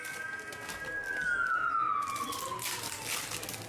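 Trading cards and foil pack wrappers handled by hand, with crinkling and a cluster of sharp crackles about three seconds in. Under it, a single long siren-like tone rises slightly, holds, then glides slowly downward.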